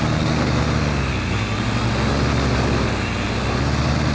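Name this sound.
quadcopter drone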